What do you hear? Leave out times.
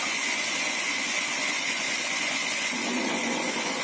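Large 24-inch band saw running and ripping a timber plank lengthwise. A steady, loud, high whine over an even hiss of the blade in the wood, with no pauses.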